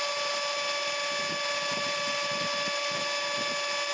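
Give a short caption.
Table saw ripping through a glued-up pine board panel. A few faint clicks come first.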